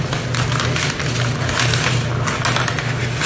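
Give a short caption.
Paper and pink metallic foil paper rustling and crinkling in short irregular bursts as they are handled and smoothed, over the steady low hum of a bathroom exhaust fan.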